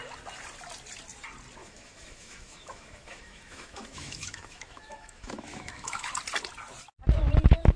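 Leafy greens being swished in a metal basin of water and lifted out, giving faint splashes and drips. Near the end, after a sudden break, a much louder run of low knocks and rumbling takes over.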